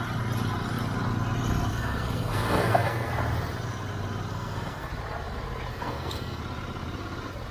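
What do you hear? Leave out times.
Royal Enfield Interceptor 650's parallel-twin engine running steadily while riding.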